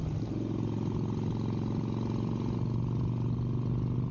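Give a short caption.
Harley-Davidson Sportster 883's air-cooled V-twin engine running at a steady cruise.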